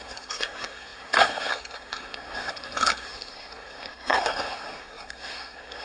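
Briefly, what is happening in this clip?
Chunks of broken stone and brick rubble clacking against each other as they are moved by hand and tossed aside among dry leaves, which rustle. There are four sharp clacks.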